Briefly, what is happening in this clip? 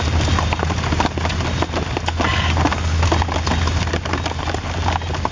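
Steady rain falling on leaves and grass, a dense hiss with many small drop taps throughout.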